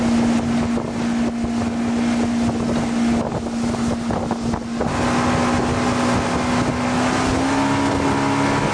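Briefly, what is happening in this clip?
Motorboat engine running at speed, with water rushing past the hull and wind on the microphone.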